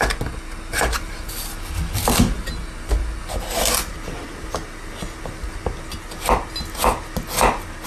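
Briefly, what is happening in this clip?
Kitchen knife cutting daikon radish into sticks on a wooden cutting board.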